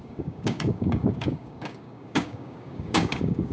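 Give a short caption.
Irregular clicks, knocks and rustling from handling the phone and the fabric close to the microphone. Under them runs the steady noise of the Friedrich window air conditioner's fan in fan-only mode, with the compressor off.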